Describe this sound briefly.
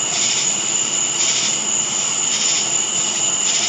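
Night insects chirping.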